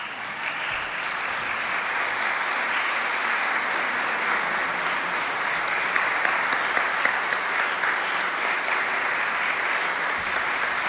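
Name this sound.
audience applause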